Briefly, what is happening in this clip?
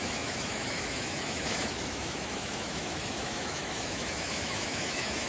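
Floodwater rushing over a low concrete causeway: a steady, loud rush of water.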